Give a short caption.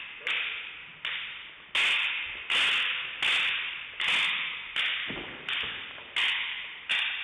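Arnis sticks clacking together in a steady striking drill.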